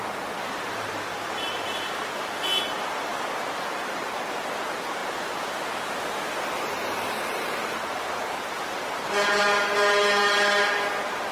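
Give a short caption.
Car horns sounding at a blind, narrow corner to warn oncoming traffic.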